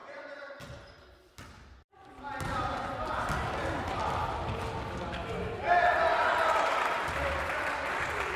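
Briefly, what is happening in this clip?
Basketball bouncing on a gym floor in repeated knocks.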